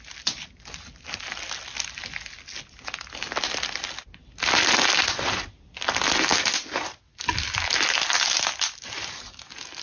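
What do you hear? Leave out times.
Fishbowl bead slime being squeezed and pressed by hand.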